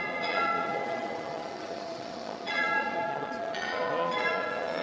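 The carillon bells of the Munich Rathaus-Glockenspiel playing a slow tune: single notes struck one after another and left ringing, with a pause of about two seconds in the middle.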